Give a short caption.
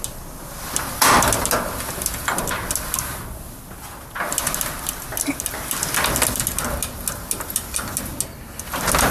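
Garage door going up on its cable-and-pulley system, with ball bearings clicking and ticking as it moves and no grinding from the lift cable winding onto the drum: the pulley, now free to slide along a 3-inch bolt, lets the cable wind on without rubbing against itself.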